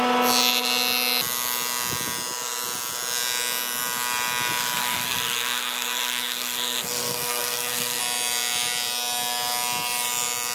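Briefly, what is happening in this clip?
Wood planer running, its cutterhead planing boards with a loud dense cutting noise over a steady machine hum.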